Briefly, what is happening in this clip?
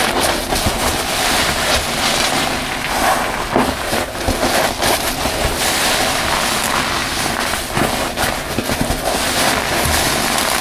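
Large soft sponges full of dish-soap foam squeezed by hand: wet squelching and a dense crackle of popping suds.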